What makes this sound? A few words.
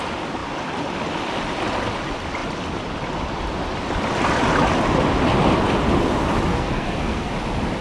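wind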